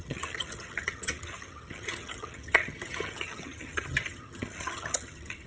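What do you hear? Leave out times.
Raw chicken pieces, wet with curd and spice marinade, being squeezed and mixed by hand in a plastic bowl: a string of soft, wet, irregular clicks and smacks.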